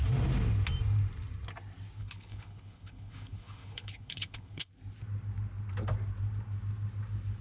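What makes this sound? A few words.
car engine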